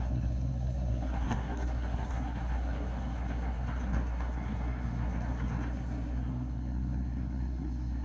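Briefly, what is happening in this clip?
Volvo ECR58 mini excavator's diesel engine running steadily while the boom, arm and bucket are worked.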